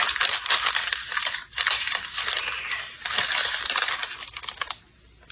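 Paper pieces being handled: rustling and crinkling with many small taps and clicks, stopping abruptly about four and a half seconds in.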